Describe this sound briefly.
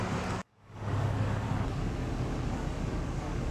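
Steady outdoor noise of a parking lot.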